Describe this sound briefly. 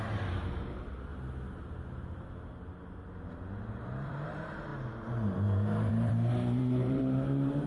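Classic Ford cars, Mk1 and Mk2 Escorts among them, pulling away past one after another, each engine revving with its pitch rising and dropping back as it goes up through the gears.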